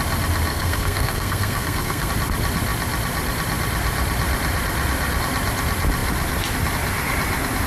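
Reed-switch pulse motor running steadily, its coil pulsing in a rapid, even rhythm as the magnet rotor spins. Two faint clicks come about two seconds in and near the end.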